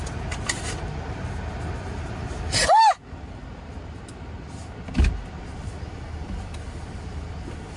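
A woman's short, loud scream about three seconds in, rising and falling in pitch; she has been startled by a large bug next to her. Around it is the steady low rumble of the car cabin, with a single thump about five seconds in.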